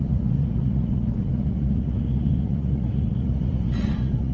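A steady low rumble throughout, with a brief scuffing noise about four seconds in.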